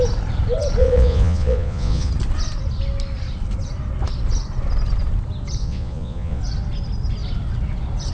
Luttons, UK - bird feeder soundscape ...
bird feeder soundscape ... SASS ... bird calls from ... robin ... house sparrow ... starling ... collared dove ... crow ... great tit ... blue tit ...wood pigeon ... dunnock ... rook ... background noise ...